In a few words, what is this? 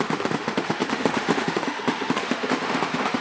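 cracks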